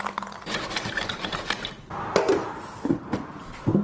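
Hands moving metal hand-plane parts in a shallow tin of vinegar, the liquid splashing, followed by a few light clicks and knocks in the second half as the tin's lid is pressed on.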